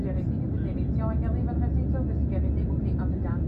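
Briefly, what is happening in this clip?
Jet airliner cabin noise in flight: the turbofan engines and airflow make a steady low rumble.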